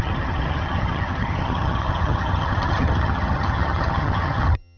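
Milk tanker truck idling with a steady low rumble, cutting off suddenly near the end.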